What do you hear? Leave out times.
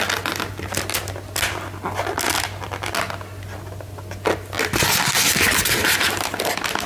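Latex modelling balloons rubbing and squeaking against each other and the hands as they are twisted and handled, in irregular bursts with a few pauses.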